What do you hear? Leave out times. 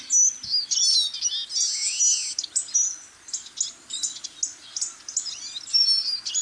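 Songbirds calling and singing steadily, with many short, high chirps and ticks overlapping.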